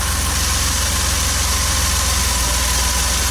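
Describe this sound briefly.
DeLorean DMC-12's PRV V6 engine idling steadily, heard close up in the engine bay. It is running on a newly fitted Bosch ignition coil and sounds a little different to the owner, as if it is running a little better.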